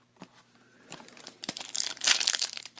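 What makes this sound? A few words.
card pack wrapper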